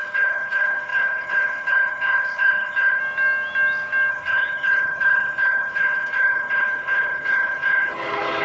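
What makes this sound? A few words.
train horn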